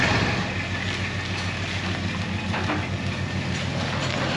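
Tow truck engine running at a steady, evenly pulsing beat while it tows the old Model AA chassis, with a single clank near the middle.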